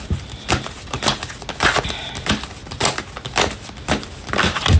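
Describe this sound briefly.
A tarot deck being shuffled and handled, with cards drawn from it: a series of irregular crisp card clicks and snaps, about a dozen of them.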